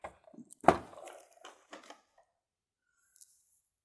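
A thump about a second in as a large gift-wrapped box is set down on a table, amid a few small clicks and a brief rustle of its glossy wrapping paper.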